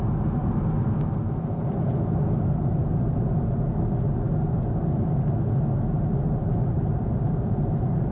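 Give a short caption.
Steady cabin drone of a Boeing 747-8 in cruise, heard from a window seat: the hum of its GEnx engines blended with the rush of airflow past the fuselage.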